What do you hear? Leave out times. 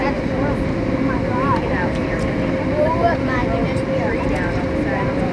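Steady cabin noise of an Airbus A321 airliner descending to land: the even rush of its engines and the air, with a constant hum running through it.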